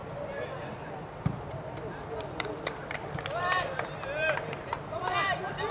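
Players on a football pitch shouting short calls to one another during open play, with several short sharp knocks in between.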